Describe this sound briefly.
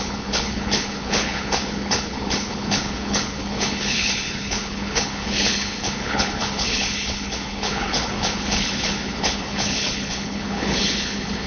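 Toy stuffing machine running with a steady hum while its filling nozzle blows fibre stuffing into a plush toy in hissing air blasts.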